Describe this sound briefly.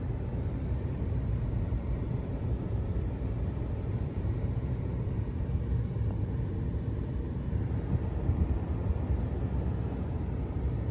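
Istobal M'Start rollover car wash running over the car, heard from inside the cabin: a steady rushing machine noise.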